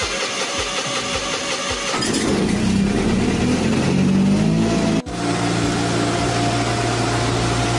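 Massey Ferguson garden tractor engine being cranked by its starter for about two seconds. It then catches and speeds up, with its pitch rising. After a brief break just past halfway, it runs steadily.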